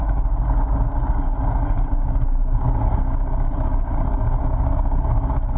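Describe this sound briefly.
Motorcycle engine running steadily under way at an even pace, with a heavy low rumble.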